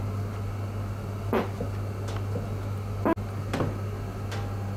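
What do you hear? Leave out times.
A cat shifting inside a cardboard box.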